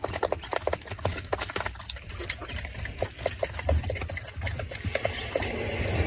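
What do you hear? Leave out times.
Quail in a pen.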